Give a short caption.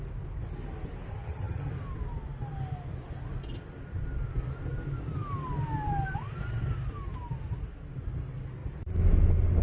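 Ride noise from a passenger jeepney: its engine running with road and wind noise, a steady low rumble.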